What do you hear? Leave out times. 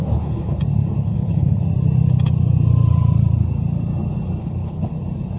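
Motorbikes and other road traffic passing close by: a steady low rumble that swells and fades as each vehicle goes past, with a few faint clicks.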